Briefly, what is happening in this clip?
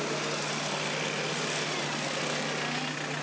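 Murmur of a crowd standing in a street, with scattered faint voices over a steady droning noise.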